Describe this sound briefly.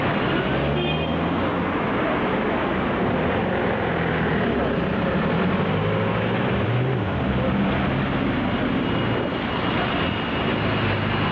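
City street traffic: a steady din of passing vehicles.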